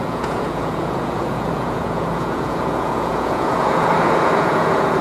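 Steady running noise of a moving vehicle: a rumble and hiss with a faint low hum, growing somewhat louder about four seconds in.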